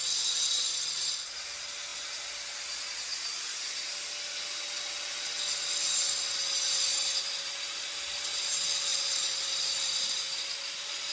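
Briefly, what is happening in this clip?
Electric angle grinder with a concrete-cutting disc grinding along a crack in a plastered concrete wall, opening it into a groove for crack filler.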